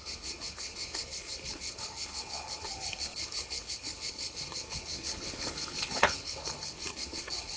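Insects chirping faintly in a fast, even pulse. One short click about six seconds in.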